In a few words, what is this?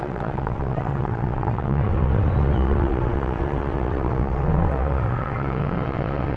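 SUV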